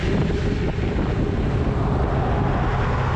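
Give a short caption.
Wind buffeting the microphone while riding a Dualtron electric scooter, over a steady whine from its hub motors.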